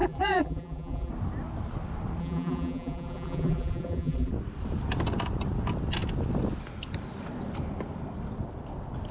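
Low rumbling wind noise on the microphone, with a cluster of sharp clicks about halfway through as a clump of oyster shells caught on a fishing line is set down on the plastic kayak deck.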